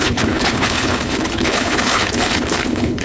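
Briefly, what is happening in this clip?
Plastic packets of diamond-painting rhinestones crinkling as they are pushed into a zip-top plastic bag, a dense run of irregular crackles.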